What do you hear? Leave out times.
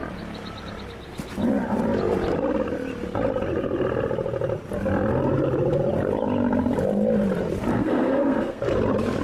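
Lions roaring in an attack on a crocodile, several calls overlapping.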